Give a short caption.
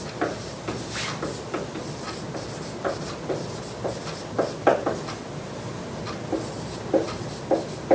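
Dry-erase marker writing on a whiteboard.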